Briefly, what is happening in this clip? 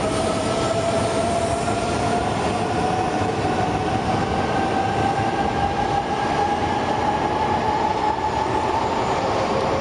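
Coupled Hayate–Komachi Tohoku Shinkansen train departing. A steady high electrical whine with overtones is heard while it stands.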